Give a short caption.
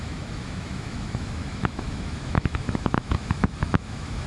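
Shallow river rapids rushing over stones, a steady noisy rush with a heavy low rumble.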